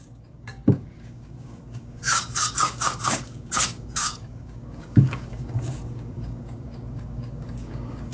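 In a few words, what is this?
lighter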